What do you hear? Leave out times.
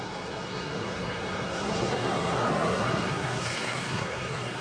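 A maxi-scooter's engine running as it rides past on wet paving.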